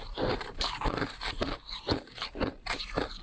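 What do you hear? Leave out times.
Close-miked crunching of powdery white ice being bitten and chewed: a dense, continuous run of crisp crunches.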